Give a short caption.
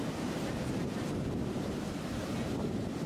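Ocean surf breaking and washing up the beach in a steady rush, with wind buffeting the microphone in a low rumble.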